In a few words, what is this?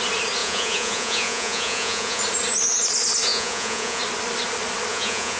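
honeybee swarm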